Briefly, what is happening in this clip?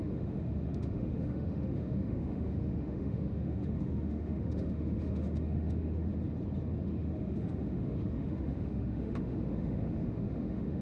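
Airliner cabin during landing.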